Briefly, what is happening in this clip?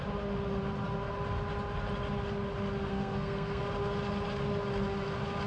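Claas Jaguar 970 forage harvester chopping maize under load, with a tractor alongside: a loud, steady mechanical drone with a constant whine.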